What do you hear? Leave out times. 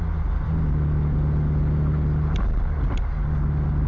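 Cabin noise of a car at highway speed.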